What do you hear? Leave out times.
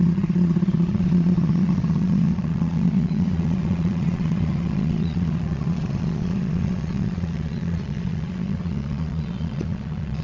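A nearby road vehicle engine idling with a steady low hum. Past the two-thirds mark, a growing rush of airliner jet engine noise joins it as the aircraft comes along the runway.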